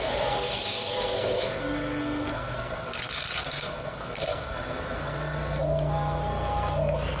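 Huina toy RC excavator's electric gear motors whining in short steady tones that start, stop and change pitch as the boom, arm and bucket move. Bursts of hiss and scraping come from sand as the bucket dumps into the truck and digs back in.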